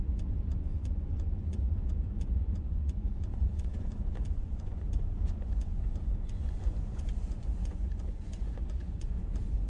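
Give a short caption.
Steady low rumble of a vehicle driving on a gravel road, heard from inside the cabin: engine and tyre noise.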